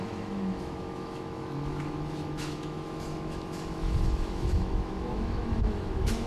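A steady engine hum holding one pitch, with a rougher low rumble joining in about four seconds in.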